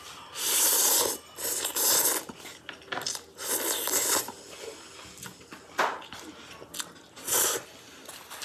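A person slurping and chewing instant ramen noodles eaten with chopsticks, in about five separate slurps with quieter chewing between.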